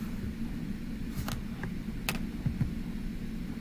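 Steady low hum of background noise picked up by a computer microphone, with two sharp mouse clicks about a second and a half and two seconds in.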